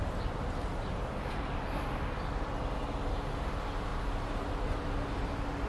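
Steady city street traffic rumble, with a thin steady hum from about two seconds in until near the end.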